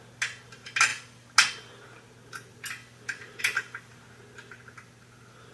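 Small metal clicks and taps of a bolt and Allen wrench being worked against a steel bench frame, irregular and fairly faint, the loudest about one and a half seconds in, as the bolt is fitted into holes that are out of alignment.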